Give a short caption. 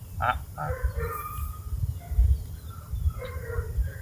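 Wind rumbling on the microphone in an open field.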